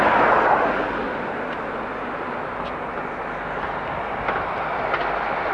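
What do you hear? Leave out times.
Continuous steam train running noise, rumbling and rattling, that changes abruptly a few times.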